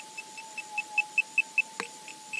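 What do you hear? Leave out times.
A gold detector's steady threshold hum.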